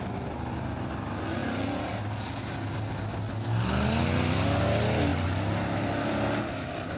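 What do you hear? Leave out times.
A field of crate-engine V8 dirt-track race cars running laps, engines going throughout as they circle the oval.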